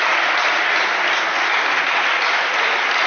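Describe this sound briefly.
Many people clapping together in steady, sustained applause.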